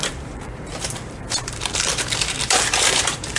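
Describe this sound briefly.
A sealed trading-card box is torn open and a foil card pack is crinkled and ripped open, with several sharp tearing snaps.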